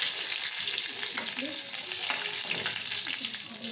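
Bay leaves frying in hot oil in a steel kadai: a steady sizzle that slowly dies down.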